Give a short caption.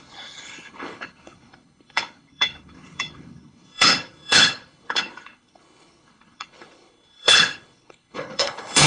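Blacksmith's hand hammer striking hot iron on the anvil in separate sharp, clinking blows with pauses between them.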